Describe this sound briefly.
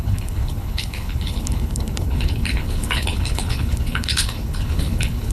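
Wood fire in a fireplace crackling: irregular sharp pops and snaps over a low steady rumble.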